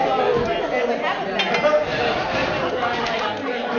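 Many people chattering at once in a large room: overlapping conversations from an audience milling before a session starts.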